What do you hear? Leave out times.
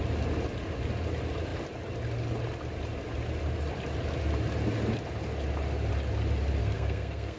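Steady rain falling on a tiled roof, an even hiss with no breaks.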